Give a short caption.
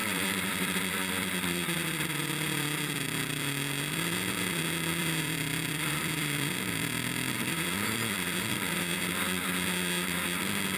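Quadcopter's electric motors and propellers whirring, heard from the camera mounted on the craft itself.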